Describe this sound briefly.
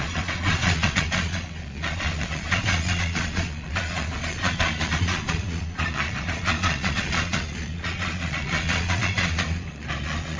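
Freight cars of a CSX manifest train rolling past, steel wheels on the rails.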